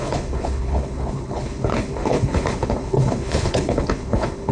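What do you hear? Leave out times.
A hand mixing a thick tortilla batter of flour, eggs and water in a plastic tub, making irregular soft squelches and small taps. A faint steady hum runs underneath.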